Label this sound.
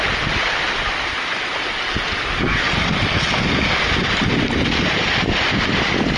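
wind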